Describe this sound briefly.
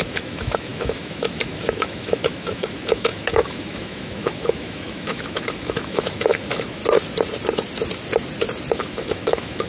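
Metal pestle pounding and mashing stew meat, chickpeas and potato against the bottom of a stone dizi pot.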